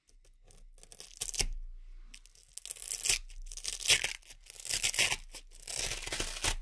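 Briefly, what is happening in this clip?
Velcro hook-and-loop pieces being peeled off a Velcro board, ripping in quick repeated strokes.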